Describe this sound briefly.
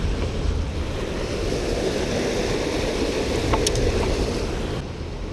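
Fast river water rushing over and beside a low concrete weir, a steady noise.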